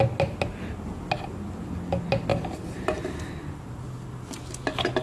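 Quick run of light plastic taps and clicks, about five a second, as an upturned plastic bottle is shaken over another bottle to empty the last of its liquid; the run stops about half a second in, and a few scattered clicks follow as the bottles are handled.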